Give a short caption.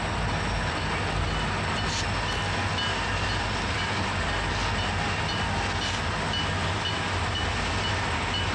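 SOO Line diesel freight train passing: a steady low engine rumble with a thin high whine over it, and a few sharp clicks.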